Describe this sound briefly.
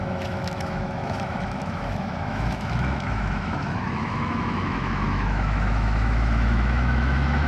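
Engines of an MTZ-80 tractor and a ZIL-130 truck working hard to drag the loaded truck out of mud.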